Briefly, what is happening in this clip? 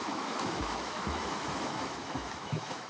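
River water splashing and churning as swimmers wade into the shallows and plunge in.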